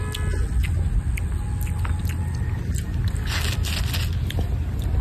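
Crunching and chewing as bites are taken from a raw green tamarind pod: scattered sharp crunches, with a denser run of them about three and a half seconds in, over a steady low rumble.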